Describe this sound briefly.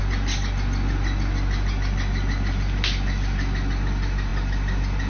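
Steady low electric motor hum.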